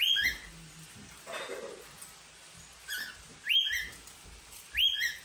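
Cockatiels giving short whistled calls, each a quick upward sweep that breaks to a lower note. There are three loud calls and a fainter one, with a brief softer noise about one and a half seconds in.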